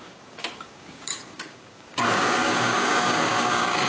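A few light clicks, then about two seconds in a KitchenAid stand mixer's motor switches on suddenly and runs steadily at low speed.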